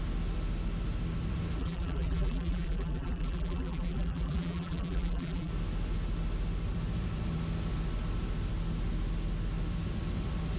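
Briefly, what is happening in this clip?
Helicopter running steadily, a constant loud drone of engine and rotor with a faint high whine over it.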